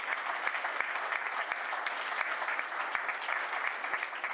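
A roomful of guests applauding, many hands clapping at a steady level.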